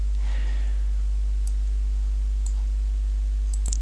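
Computer mouse button clicking a few faint times, two of them close together near the end, over a steady low hum.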